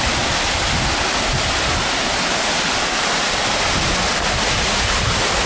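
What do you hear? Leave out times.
Steady rush of running water.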